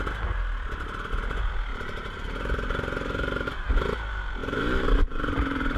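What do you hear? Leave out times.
2015 Beta 300 RR two-stroke dirt bike engine running at low revs with uneven swells of throttle as the bike is ridden slowly over a rocky stream crossing. Scattered knocks and clatter come from the bike over the rocks.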